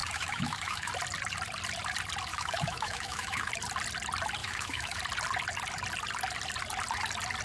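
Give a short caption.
Small brook babbling and trickling over stones, a steady, flickering rush of water.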